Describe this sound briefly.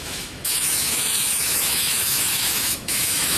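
Gravity-feed spray gun spraying UV primer filler onto a car body panel in a full wet coat: a steady hiss of air and atomised primer.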